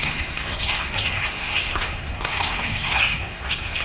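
Coconut milk poured in a thin stream into a pot of boiling fish curry: a faint liquid trickle and splash over the curry's bubbling.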